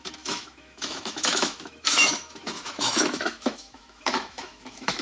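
Metal baking pan scraping and clattering as a plastic pusher tool shoves it through the slot of an Easy-Bake Oven toy oven. It comes as a series of short scrapes, with a few sharp knocks toward the end.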